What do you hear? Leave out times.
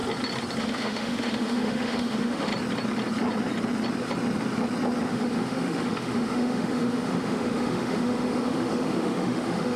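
Metal lathe running with a cutting tool feeding into the spinning metal workpiece: a steady machine hum with continuous cutting noise.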